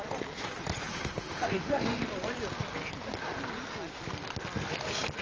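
Footballs being kicked on a grass pitch during a team warm-up: several sharp thuds at irregular intervals, with faint shouts and calls from the players.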